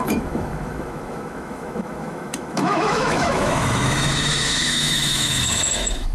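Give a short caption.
Ford 302 V8 being started: a few clicks.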